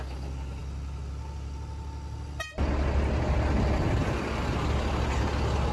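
Truck engine running steadily, heard from inside the cab, with a faint held horn note for about a second. About three seconds in, the sound cuts abruptly to louder, rougher street traffic noise.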